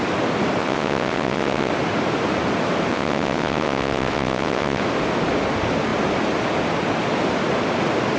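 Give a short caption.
Steady, even rush of flowing water, like a nearby creek or cascade, running without a break.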